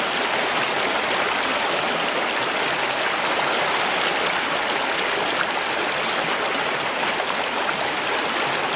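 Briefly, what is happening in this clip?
Shallow rocky mountain stream rushing over stones.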